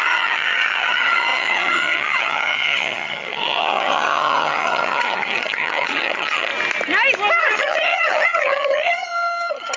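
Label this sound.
crowd shouting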